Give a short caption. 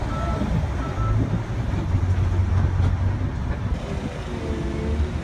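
Diesel earthmoving machinery running at work, the engine note rising and falling under load.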